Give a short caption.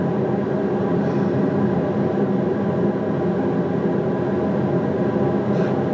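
A recording of two industrial fans played back as background white noise: a steady, dense whir with several constant hum tones, unchanging throughout. A few faint short ticks sit over it.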